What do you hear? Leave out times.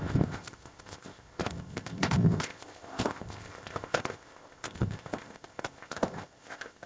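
Scattered clicks, knocks and scrapes of gloved hands, boots and metal climbing gear against rock during a rock scramble, picked up close by a helmet-mounted camera, with a few louder rushes of handling noise.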